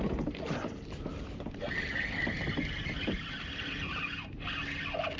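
Fishing reel whirring and clicking while a hooked fish is fought, with a steady low wind rumble on the microphone. A few sharp clicks come in the first half, and a steady high whir runs through the middle.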